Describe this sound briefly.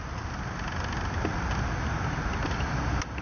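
Steady outdoor background rumble and hiss.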